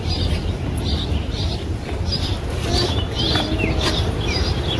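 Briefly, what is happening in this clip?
Birds calling.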